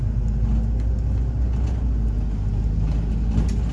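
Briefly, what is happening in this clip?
City bus driving, heard from inside its cabin: the engine and drivetrain run with a steady low rumble and an engine note that shifts as the bus changes speed.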